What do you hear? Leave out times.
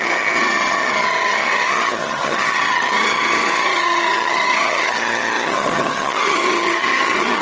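Nested white plastic buckets being twisted and pulled apart, plastic rubbing and squeaking against plastic in long strokes with wavering pitch.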